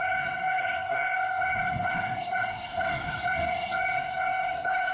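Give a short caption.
A railway level-crossing alarm rings in a fast, even rhythm while JNR Class C12 tank steam locomotive C12 66 approaches working, its exhaust beating under the bell.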